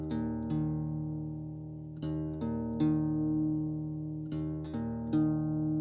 kasinsky 'Hai chiuso la porta della cucina?' - kasinsky "Hai chiuso la porta della cucina?